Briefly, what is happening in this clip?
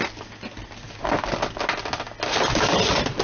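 Cardboard action-figure window box and its clear plastic tray being handled as the box is opened and the tray slid out: scattered taps and scrapes on cardboard with crinkling of plastic.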